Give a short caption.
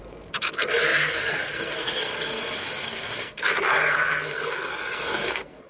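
Wood lathe spinning a square green-maple bowl blank while a bowl gouge cuts the wet wood: a loud, rough cutting noise over a low motor hum.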